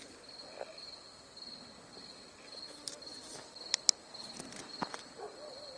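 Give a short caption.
Crickets chirping at night: a steady high-pitched trill that pulses evenly, over faint low background noise.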